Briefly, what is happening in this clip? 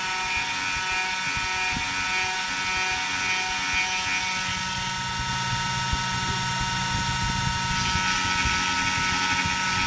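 300 W spindle of a home-built CNC router whining steadily as a 3 mm flat end mill cuts a 1 mm deep groove in a wooden board at a slow feed (240 mm/min), with the rasp of the cut underneath. A lower hum from the axis stepper motors shifts pitch and drops out now and then as the cutter changes direction.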